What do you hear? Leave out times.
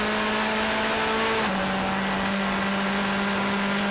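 In-cockpit sound of an NP-01 prototype race car's Mazda four-cylinder engine under hard load, its note held steady at high revs.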